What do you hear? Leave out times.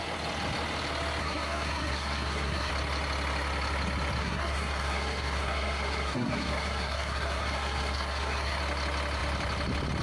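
Peterbilt 335 dump truck's Caterpillar C7 inline-six turbo diesel idling steadily, with a whine that wavers in pitch and a few scattered knocks.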